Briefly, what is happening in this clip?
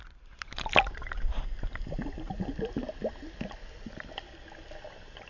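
Water slapping at the surface.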